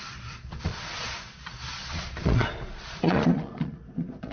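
Tools being handled and positioned under a car: a few sharp clicks and knocks, the loudest two about two and a half and three and a quarter seconds in, over a soft rustling hiss in the first couple of seconds.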